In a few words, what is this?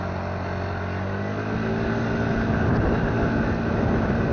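scooter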